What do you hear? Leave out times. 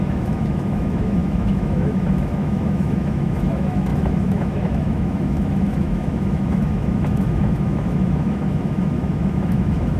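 Cabin noise of a Ryanair Boeing 737 taxiing and lining up on the runway: a steady jet engine hum at low thrust, with a thin steady whine over it.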